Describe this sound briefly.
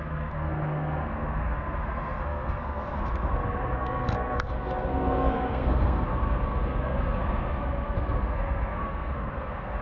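Horn of an approaching BNSF diesel freight locomotive, a chord of several steady tones, sounded in a series of blasts; the last three go long, short, long. A steady low rumble of the oncoming train runs underneath.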